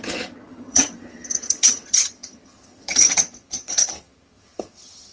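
Small plastic action figures being picked up off a hard desk and handled: a scatter of light clicks and taps.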